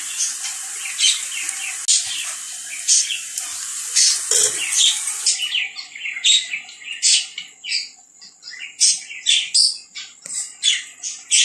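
Small birds chirping in quick, short, high calls, over and over. A single knock sounds about four and a half seconds in.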